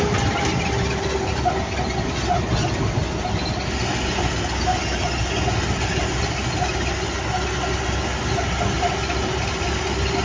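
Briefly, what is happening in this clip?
Car engine and tyre noise heard from inside a moving car's cabin, a steady low rumble.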